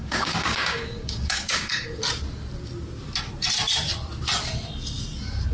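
Metal clinks and rattles of a small wire cargo cage being handled and opened, in a few short clusters of sharp clicks.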